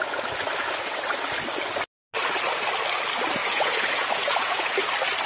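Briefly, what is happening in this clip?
Fast floodwater rushing over and through a submerged bamboo-and-log footbridge, a steady loud rushing of river current.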